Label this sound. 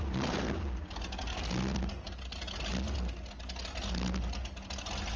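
boat engine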